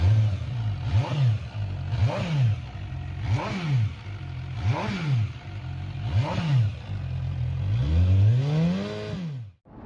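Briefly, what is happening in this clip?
MV Agusta Brutale 1000RR's 998 cc inline-four idling steadily.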